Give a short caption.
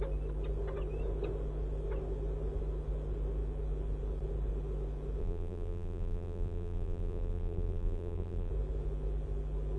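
Steady low hum and rumble throughout.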